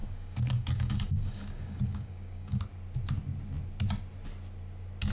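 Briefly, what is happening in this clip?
Typing on a computer keyboard: irregular runs of keystrokes, over a steady low hum.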